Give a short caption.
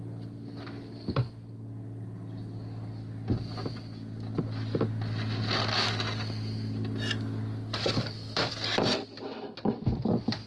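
Handling of a plastic packaging tray and a plastic model airliner.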